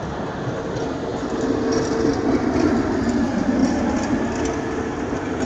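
A passing vehicle's rumble with a steady hum, swelling to its loudest about two and a half seconds in and easing off again.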